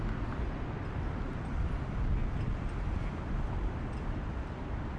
A busy intersection beside main transport hub
Docklands VIC, Australia